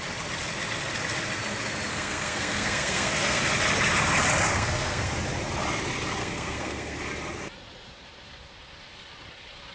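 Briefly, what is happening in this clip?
The trailing 45 class diesel locomotive 4501 and the tail of the train passing beneath.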